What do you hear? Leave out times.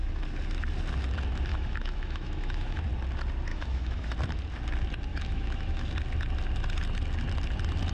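Racing kart running in the rain.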